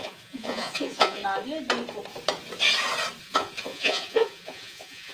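A slotted metal spatula stirring and scraping thick masala with gram flour as it fries in a metal kadai, with irregular clinks and scrapes against the pan over a light sizzle.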